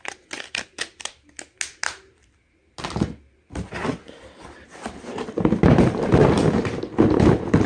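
A quick run of light plastic clicks and taps from a handset being handled. From about two and a half seconds in comes crinkling and rustling of packaging with dull thuds as a cardboard shipping box is moved and dug into for the next phone.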